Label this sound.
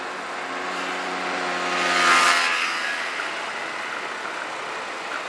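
truck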